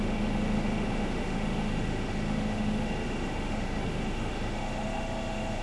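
Steady drone of a helicopter heard from on board: an even hiss under several steady humming tones, which shift slightly about five seconds in.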